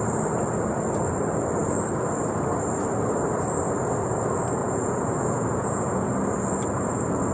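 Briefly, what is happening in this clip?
Steady, high-pitched insect chorus holding one constant pitch, over a soft low background rush.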